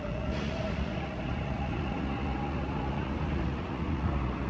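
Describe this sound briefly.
Seoul Subway Line 8 electric train pulling away and accelerating: its traction-motor whine climbs slowly in pitch over the rumble of the wheels, growing louder.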